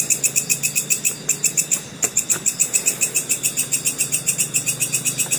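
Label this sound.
insects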